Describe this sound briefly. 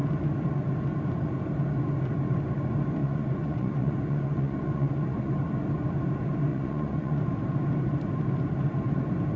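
Boeing 737-800 cabin noise in flight, heard from a window seat beside the wing: a steady jet-engine drone from the CFM56-7B turbofan with a low hum and a few faint steady higher tones, over a constant rush of air.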